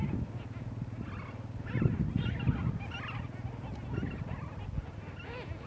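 A flock of flamingos calling: a busy, overlapping chatter of many birds, low grunting calls under higher honking ones, busiest around two to three seconds in.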